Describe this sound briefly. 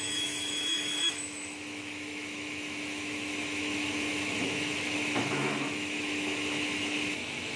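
Sliding table panel saw running and cutting a laminated board: a steady machine hum and hiss.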